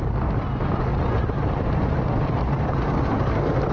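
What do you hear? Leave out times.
Custom Coasters International wooden roller coaster train running at speed: a steady, loud rumble of the wheels on the wooden track, heard from the front of the train with wind buffeting the microphone.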